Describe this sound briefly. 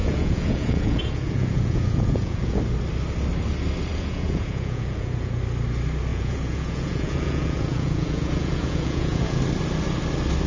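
Motorcycle engine running steadily under way, with road noise, while riding through town traffic.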